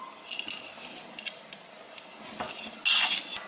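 Plastic toy food pieces being handled over a toy cutting board: faint scattered clicks and taps, with one short rasping noise about three seconds in.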